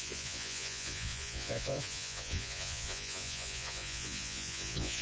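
Diced vegetables sautéing in a nonstick frying pan with a steady sizzle, stirred with a spatula that knocks and scrapes against the pan a few times. The sharpest knock comes about four and a half seconds in.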